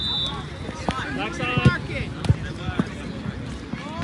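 Soccer ball being kicked and dribbled on grass, with a couple of sharp thumps about two and two and a half seconds in, amid scattered faint shouts from players and the sideline. A brief high whistle-like tone sounds right at the start.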